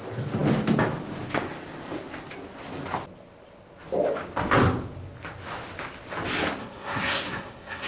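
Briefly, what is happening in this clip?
Handling knocks, thuds and rustling as someone moves about. A few scattered bumps come first.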